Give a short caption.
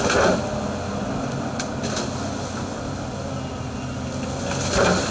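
Volvo crawler excavator's diesel engine running steadily as the machine works, with scattered sharp cracks and knocks of wood snapping and the bucket striking trees and brush.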